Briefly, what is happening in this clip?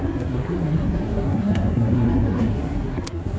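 Kanachu city bus heard from inside the passenger cabin while moving.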